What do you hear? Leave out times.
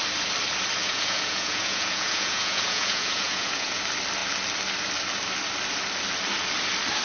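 Chole gravy bubbling and sizzling in a pan.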